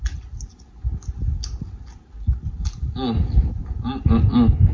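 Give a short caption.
A man chewing a mouthful of food with his mouth closed, close to the microphone, with small wet mouth clicks and smacks.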